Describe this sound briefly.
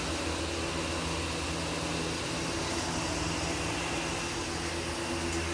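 Steady mechanical hum of a running motor, even in pitch and level.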